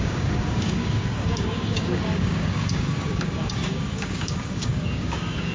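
Workshop background: a steady low rumble like a nearby engine or traffic, with scattered light clicks and clinks and faint voices.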